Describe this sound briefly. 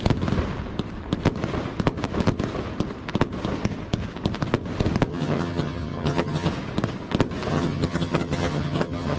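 Fireworks display.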